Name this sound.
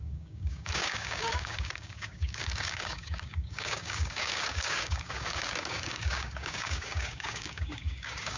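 digging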